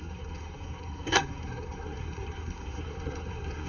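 Tractor diesel engine idling with a steady low throb, and a single sharp knock about one and a half seconds in.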